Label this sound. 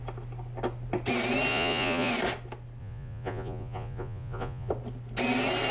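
electric screwdriver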